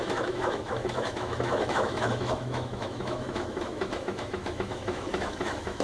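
A spatula stirring besan in hot ghee and milk in a metal kadhai, making a steady run of quick soft scrapes and ticks. The flour is kept moving at the start of roasting so no lumps form.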